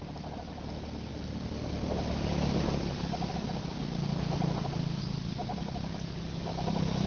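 A motor engine running steadily in the background, its low hum growing louder about one and a half seconds in and swelling a few times.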